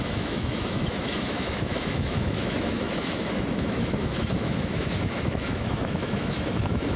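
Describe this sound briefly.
Passenger train running at speed, heard from an open coach window: a steady rush of wheels on the track with faint clicks over the rails.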